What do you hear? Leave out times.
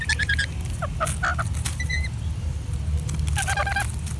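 Rainbow lorikeets feeding, giving a few short chirps now and then amid light pecking clicks, over a low steady rumble.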